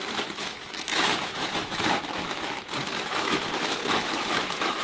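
Thin plastic wrapping around a bundle of dried rice vermicelli crinkling and rustling as it is handled and pulled open.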